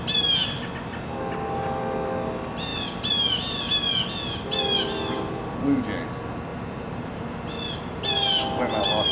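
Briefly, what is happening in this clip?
A bird giving harsh, downward-sliding squawking calls in runs.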